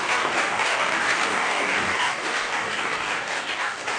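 Audience applauding, a sustained round of clapping from a seated crowd that tails off near the end.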